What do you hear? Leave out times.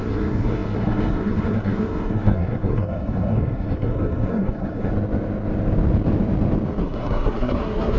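Yamaha R6 sport bike's inline-four engine running at a steady cruise.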